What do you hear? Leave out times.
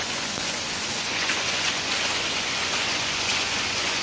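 Icy snow pellets falling on a corrugated metal roof: a steady hiss of countless fine ticks.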